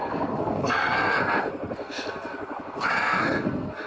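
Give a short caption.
Suzuki DR-Z400S single-cylinder four-stroke engine revved in short bursts as the bike pulls away through loose volcanic sand.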